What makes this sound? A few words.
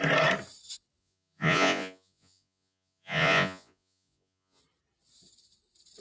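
scissors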